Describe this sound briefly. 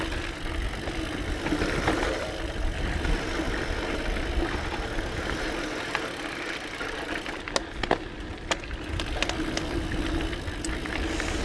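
Scott Genius mountain bike ridden down a dirt singletrack: tyres rumbling over the dirt and roots, with the chain and frame rattling and clicking over bumps and a steady hum underneath.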